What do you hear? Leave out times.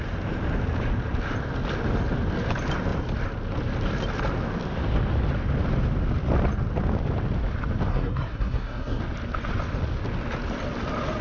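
Wind rushing over the microphone and the tyre rumble of a mountain bike riding down a rocky downhill trail, with scattered knocks and rattles from the bike.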